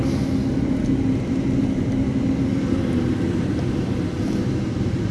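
A steady low hum with no distinct events, the sound of machinery or electrical hum under a quiet room.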